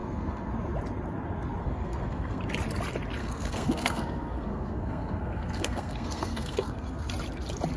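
A hooked mackerel splashing at the water's surface as it is reeled in close to the shore. The splashes come in short, irregular bursts from about three seconds in, over a steady background rush.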